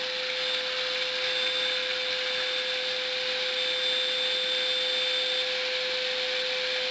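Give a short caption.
A vacuum cleaner running steadily with a constant whine over rushing air, its suction driving a Lego Scotch yoke vacuum engine.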